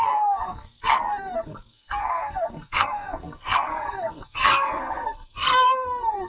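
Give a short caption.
Staffordshire bull terrier crying in a long run of yelps and howls that slide down in pitch. Faint whimpers come first.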